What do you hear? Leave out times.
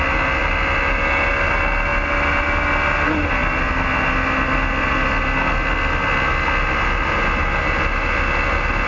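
BMW motorcycle engine at speed.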